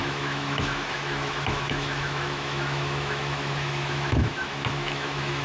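Metal parts of a cut-open LG refrigerator compressor clicking and knocking as they are handled and shifted on a wooden workbench, with a heavier knock about four seconds in. A steady low hum runs underneath.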